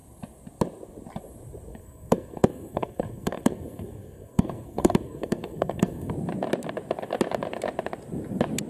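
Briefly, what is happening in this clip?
Aerial fireworks shells going off: repeated sharp bangs of bursting shells.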